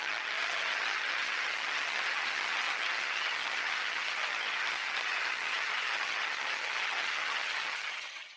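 Studio audience applauding, steady and full, then fading out to silence near the end.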